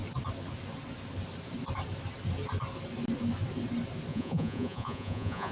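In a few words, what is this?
computer click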